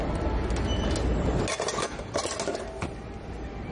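Shopping cart rolling over a hard store floor with a low rumble and rattle, then a short run of sharp knocks and clatters about two seconds in, as the boxes and pans in the cart are jostled.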